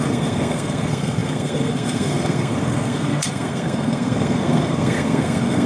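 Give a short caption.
Steady low background hum.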